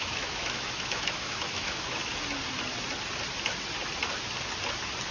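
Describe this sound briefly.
Steady summer rain falling: an even hiss with scattered drop taps.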